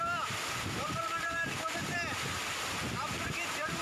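A man speaking loudly in the open, with steady wind buffeting the microphone underneath his voice.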